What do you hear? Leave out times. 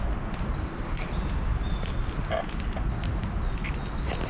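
Mora Garberg bushcraft knife slicing raw meat on a wooden cutting board. Scattered light clicks come from the blade meeting the board.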